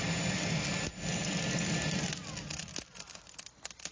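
Electric hot-air charcoal lighter blowing into lump charcoal: a steady fan hum with rushing air, winding down and stopping about three seconds in. After that, a few sharp crackles and pops from the catching charcoal.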